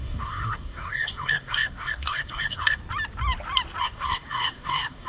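A bird calling over and over: a long, even run of short downward-slurred notes, about three a second.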